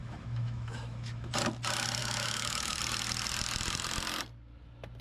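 Cordless impact driver running steadily as it drives a screw into pressure-treated lumber. It stops about four and a half seconds in.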